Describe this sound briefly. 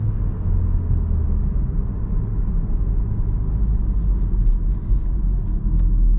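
Mitsubishi ASX II's 1.3-litre four-cylinder petrol engine heard from inside the cabin under a steady road and tyre rumble.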